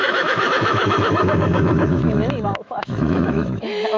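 A brown mare whinnying loudly: one long, fluttering call of nearly three seconds, then a shorter, lower part after a brief break. She is calling to the other horses, unhappy at being separated from them.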